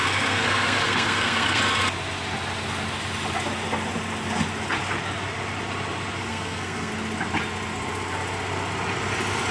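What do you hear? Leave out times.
Hitachi hydraulic excavator working, its diesel engine running steadily under a high hydraulic whine.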